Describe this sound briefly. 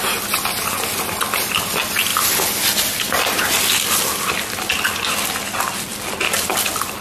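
A person chewing food with the mouth open.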